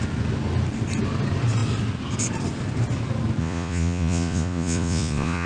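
A pen scratching on notebook paper in a series of short, faint strokes, crossing out numbers and drawing tally marks.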